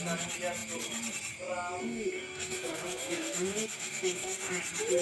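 Brass air-rifle barrel spun back and forth between the palms, its end grinding against the base beneath it: a continuous rubbing rasp. The freshly cut barrel end is being smoothed and crowned.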